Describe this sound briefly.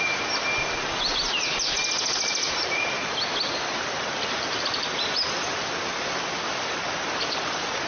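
Shallow forest stream running steadily over rocks, with songbirds singing on and off.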